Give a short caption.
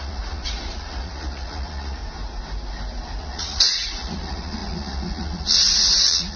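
Indian Railways WDG3A diesel locomotive with its 16-cylinder ALCO engine idling with a steady low rumble.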